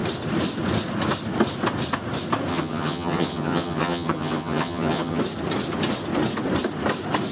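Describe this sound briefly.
A 15-inch gauge miniature steam locomotive hauling its train along the track, heard close up from the coach behind it: a steady, even rhythm of beats over the continuous running noise of wheels on rail.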